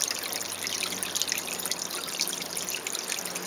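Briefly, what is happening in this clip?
Shallow stream water trickling and flowing steadily, with fine splashy ticks.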